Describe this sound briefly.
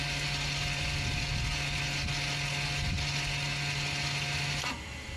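The electric parking brake motor of a 2013 Mercedes-Benz ML350 running steadily as it retracts the parking brake into pad-replacement position.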